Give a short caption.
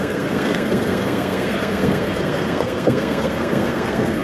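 Semi truck's diesel engine idling, a steady low drone.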